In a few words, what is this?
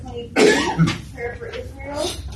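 cough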